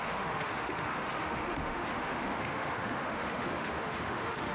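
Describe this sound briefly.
Steady running noise of a distant JR 381 series electric train on its line, mixed with road traffic.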